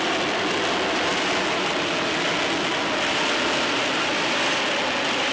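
Lockheed Martin F-35B hovering, its F135 jet engine and shaft-driven lift fan running steadily: a loud, even jet rush that neither rises nor falls.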